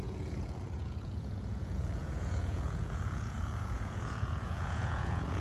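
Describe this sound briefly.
A procession of cruiser and touring motorcycles riding past one after another, their engines rumbling steadily.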